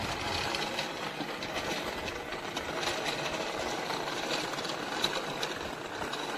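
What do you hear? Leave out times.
Small electric gear motors of an Arduino-built robot car whirring steadily as it drives.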